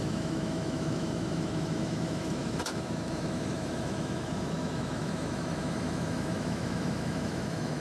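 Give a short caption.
Diesel engines of an excavator and a farm tractor running steadily, with a light whine.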